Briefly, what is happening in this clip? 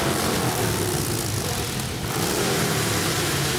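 A stream of motorcycles and trikes, a mix of sports bikes and cruisers, riding past close by with their engines running loudly, each passing bike swelling the sound.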